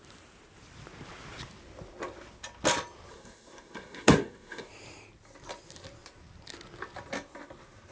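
Plastic carpet sweeper being handled and turned over: scattered light clicks and rattles, with two sharper knocks about two and a half and four seconds in.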